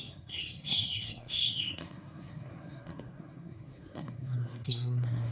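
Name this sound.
lovebird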